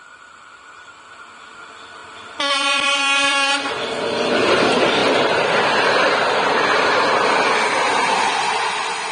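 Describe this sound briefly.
A diesel locomotive hauling passenger coaches approaches, growing louder.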